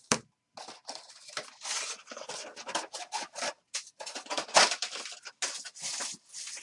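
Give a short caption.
Foil trading-card pack wrappers crinkling as packs are handled and pulled from the box.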